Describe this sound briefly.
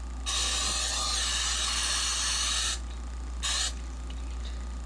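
Aerosol cooking spray hissing out of a can to grease a glass baking dish.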